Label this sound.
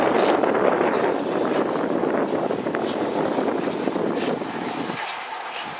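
steam locomotive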